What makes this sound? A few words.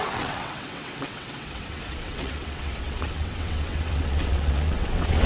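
vehicle horn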